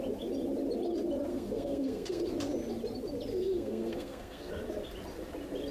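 Domestic pigeons cooing, many coos overlapping into a continuous wavering murmur, with a couple of sharp clicks about two seconds in.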